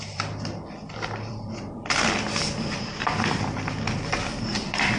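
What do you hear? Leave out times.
A sheet of paper being folded and creased by hand: soft rustling broken by crisp crinkles and crackles.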